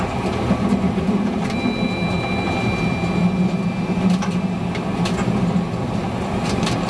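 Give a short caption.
Czech Railways class 854 diesel railcar running at speed, heard from the driver's cab: a steady diesel engine drone, with the wheels clicking irregularly over rail joints and points.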